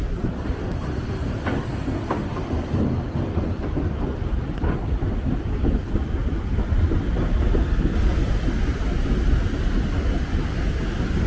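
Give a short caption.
Low, steady rumble while riding a long London Underground escalator.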